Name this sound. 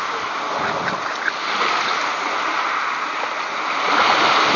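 sea waves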